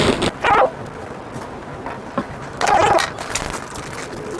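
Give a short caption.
Clear plastic packaging bags crinkling and small plastic GoPro mounts being handled, with scattered clicks and knocks of plastic parts on a wooden table.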